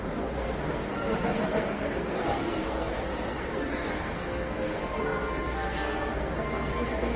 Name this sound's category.
Soundscapes > Indoors